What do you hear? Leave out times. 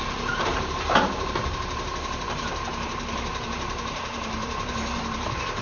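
Iveco Acco garbage truck.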